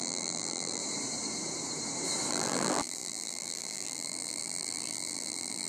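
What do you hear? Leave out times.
Insects chirping in a steady, high-pitched chorus.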